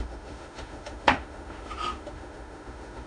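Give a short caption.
Cooking in a small kitchen: utensils clinking, knocking and scraping against pots, pans and bowls.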